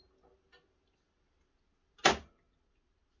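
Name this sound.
washing machine door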